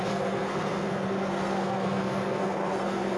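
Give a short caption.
Small helicopter hovering overhead: a steady drone of rotor and turbine with a constant hum of several tones.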